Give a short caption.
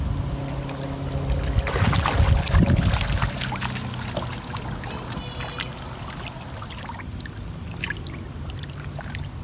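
Shallow river water lapping and splashing at a rocky shore as a hooked smallmouth bass is brought in close, with many small sharp splashes over a low steady hum.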